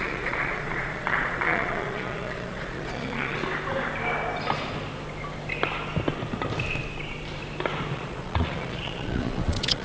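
Badminton rally: sharp racket strikes on the shuttlecock and players' footsteps on the court, coming more often in the second half, over a steady low hum.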